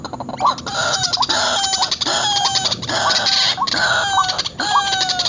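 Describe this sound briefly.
White-breasted waterhen calling.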